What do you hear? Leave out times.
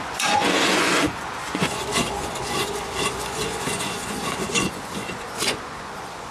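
Rusty metal parts of a Beatrice No.33 paraffin stove clinking, knocking and scraping as the stove is taken apart by hand.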